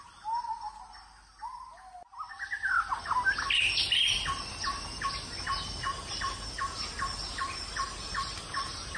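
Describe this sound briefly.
Wild birds chirping and calling in short gliding phrases over a steady, fast-pulsing background.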